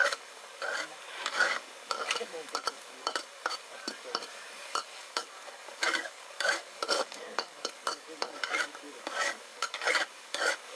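A spoon stirring and scraping food in a cooking pan over the fire, in irregular strokes about one or two a second, over a steady sizzle.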